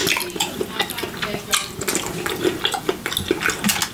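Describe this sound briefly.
Close-miked wet chewing and lip smacking of ribeye steak, a fast, irregular run of small mouth clicks.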